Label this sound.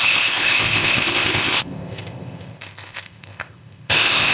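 hand mixer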